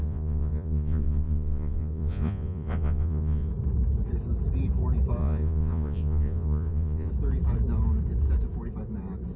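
Steady low road and tyre rumble inside the cabin of a 2018 Tesla Model 3 electric car driving along a multi-lane road. It drops somewhat about eight seconds in.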